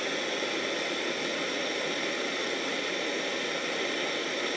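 Handheld gas torch burning with a steady, even hiss as it heats an enamel-coated bead held in its flame.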